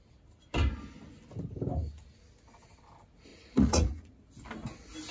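Metal handling sounds as locking pliers work the axle of a rusty, grimy bicycle hub, with one sharp metallic clank about three and a half seconds in as the pliers are set down on the wooden workbench.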